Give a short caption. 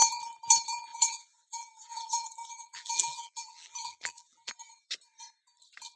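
A livestock neck bell clanking in quick, irregular strokes, as if swinging on a moving animal, with scattered clicks and crackles mixed in.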